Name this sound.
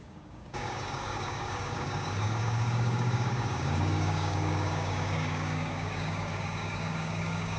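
tractor engine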